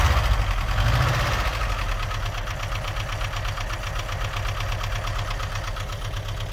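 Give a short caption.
VW T25 camper van's water-cooled flat-four petrol engine firing up for the first time after sitting for 20 years.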